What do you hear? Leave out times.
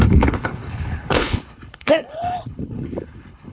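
Rifle shots from a scoped AR-style rifle.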